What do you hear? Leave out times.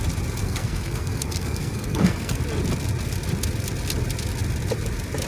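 Sleet pellets ticking on a car's windshield and body, heard from inside the cabin, with scattered sharp clicks.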